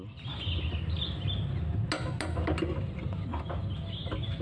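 Metal clinks of a T-handle socket wrench working the cylinder-head bolts of a GX200-type single-cylinder engine: two sharp clinks about two seconds in, then a few fainter ones. Birds chirp in the background.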